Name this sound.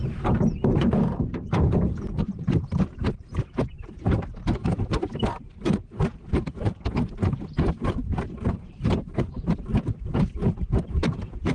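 boat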